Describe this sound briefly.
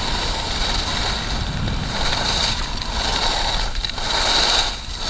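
Skis sliding and scraping over packed snow during a run, with wind buffeting the microphone as a low rumble.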